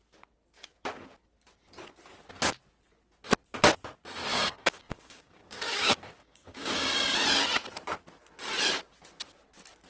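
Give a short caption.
Galvanized sheet-metal ductwork being handled and fitted together: scattered knocks, clicks and scrapes of thin metal.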